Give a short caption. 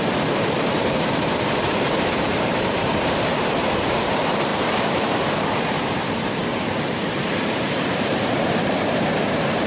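Ocean surf breaking and washing up a sandy beach: a continuous rushing that swells and eases slowly.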